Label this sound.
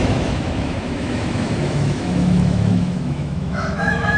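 rooster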